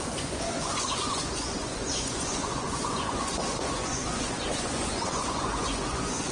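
Infant macaque giving several short, faint cries, with faint high chirps behind.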